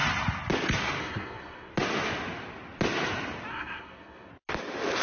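Aerial fireworks bursting overhead: sharp bangs roughly once a second, each trailing off into a fading rumble and crackle. After a sudden break near the end comes a dense run of crackling pops.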